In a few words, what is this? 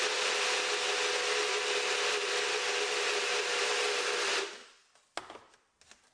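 blender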